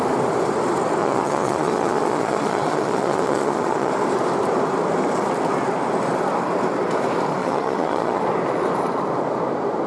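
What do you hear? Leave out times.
A miniature railway train running past on its narrow-gauge track, a continuous rumble of wheels and carriages over the rails.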